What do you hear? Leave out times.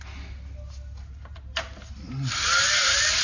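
Cordless driver spinning a socket to tighten the air intake duct clamp.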